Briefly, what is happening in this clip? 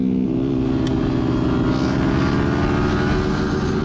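Sport motorcycle engine heard from the rider's seat while riding, its pitch rising and falling several times with throttle and gear changes, over steady wind and road rush.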